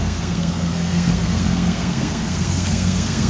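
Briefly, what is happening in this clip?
Steady low rumble of road traffic with indistinct voices in the background.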